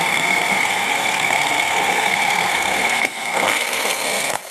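Small battery-powered toy motor whirring steadily with a high whine as a light-up saucer-shaped toy spins and wobbles on a hard floor. About three seconds in there is a click, and the whine drops away.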